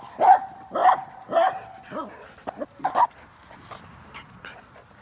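Dog barking during rough play with another dog: about seven sharp barks, roughly two a second, then only faint scuffling sounds for the last couple of seconds.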